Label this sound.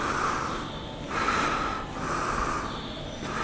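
breathing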